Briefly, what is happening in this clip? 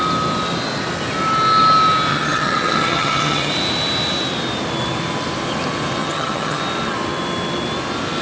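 Small RC foam airplane's motor and propeller whining.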